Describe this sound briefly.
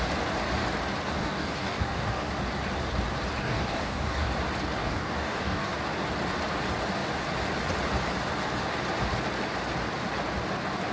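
Heavy downpour drumming on a car's roof and windscreen, heard from inside the moving car over a steady hum of road and engine noise.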